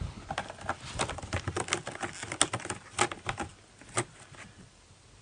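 Cat's claws and paws scratching and pattering on a corrugated cardboard scratcher: a quick, irregular run of scratches and taps that stops about four seconds in.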